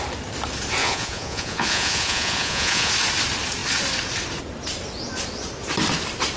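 Footsteps rustling and crunching through dry leaf litter and undergrowth, with sharp cracks about one and a half seconds in and again near the end.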